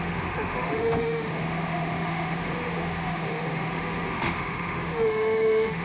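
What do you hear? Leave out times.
JCB 3DX backhoe loader's diesel engine running steadily while the loader works wet mud, with a whine that cuts in and out over and over and a few sharp knocks.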